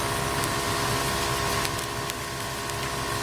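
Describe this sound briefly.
A pan of broth with pork and tofu boiling hard on a gas stove, bubbling steadily, over the continuous hum and rush of the kitchen's burner and ventilation.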